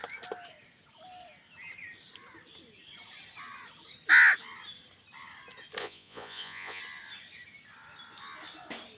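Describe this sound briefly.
A flock of house crows calling while they feed: a steady chatter of short calls, broken by a few loud, close caws at intervals, with wings flapping as birds hop and fly about.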